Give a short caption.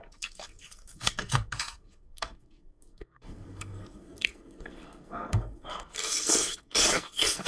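Close-miked eating sounds of spicy scallops and octopus: wet chewing, lip smacks and slurps.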